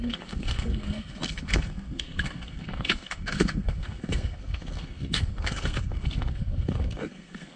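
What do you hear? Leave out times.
Footsteps and the metal tips of trekking poles clicking and knocking irregularly on a rocky trail.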